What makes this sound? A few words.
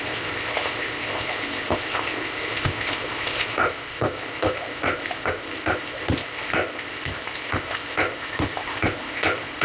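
machete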